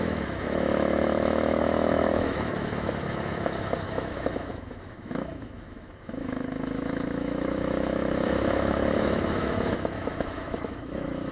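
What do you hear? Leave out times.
Dirt bike engine under way on a gravel track, heard from the rider's helmet.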